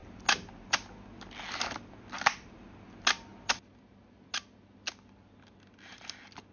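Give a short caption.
Plaubel Makina 67's leaf shutter being fired again and again, with the camera handled between shots.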